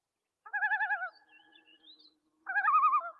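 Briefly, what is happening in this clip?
Common loon giving short wavering tremolo calls, four in all.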